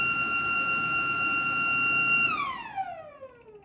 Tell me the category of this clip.
Sound effects > Other mechanisms, engines, machines